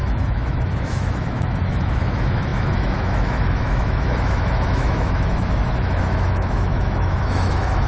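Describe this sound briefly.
Caterpillar diesel engine of a parked long-hood Kenworth semi truck idling with a steady low hum.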